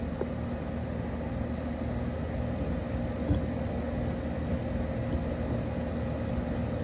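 Air conditioner running with a steady, even hum, with one soft knock a little under three and a half seconds in.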